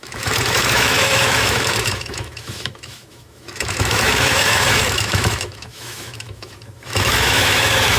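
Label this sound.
quilting machine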